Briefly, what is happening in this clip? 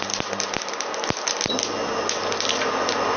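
Hot oil in a nonstick pan sizzling as a South Indian tempering of seeds, curry leaves and dried red chillies fries.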